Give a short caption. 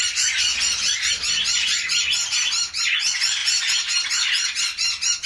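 A flock of budgerigars chattering and squawking without a break, with wings fluttering as birds fly about the cage.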